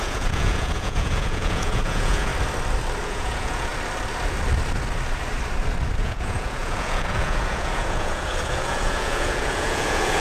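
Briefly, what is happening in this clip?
Road vehicles running and passing.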